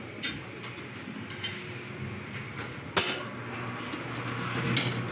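Tyre being levered onto an alloy rim on a tyre-changer machine: a steel tyre lever clanks several times against the rim and machine, the loudest knock a little past halfway, over a steady hiss. A low hum comes in after the loudest knock.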